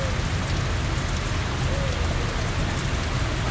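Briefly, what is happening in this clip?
Steady heavy rain pattering on surfaces.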